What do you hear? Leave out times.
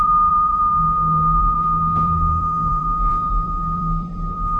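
A sustained pure tone, like a sine wave, holding one pitch and creeping slowly higher, over a low wavering drone, with a few faint clicks.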